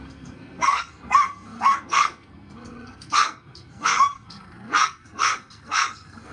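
Puppy barking in high-pitched yaps: about nine short barks in quick runs, starting about half a second in.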